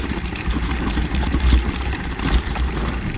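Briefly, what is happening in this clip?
Mountain bikes rolling downhill over packed snow: a steady low wind rumble on the microphone with the hiss and crunch of tyres and small rattles of the bike.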